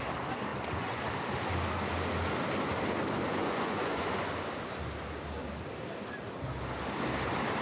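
Small ocean waves breaking and washing up the sand at the shoreline, the surf swelling twice, the second surge near the end the louder.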